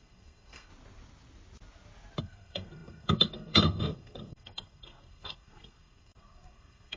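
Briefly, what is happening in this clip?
Steel parts of a hand-cranked meat grinder clinking and clicking as the cross-shaped cutting knife is slid onto the feed screw and the perforated grinding plate is set into the barrel, with brief metallic ringing.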